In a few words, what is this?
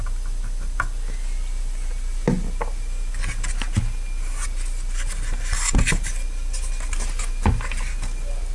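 cotton swab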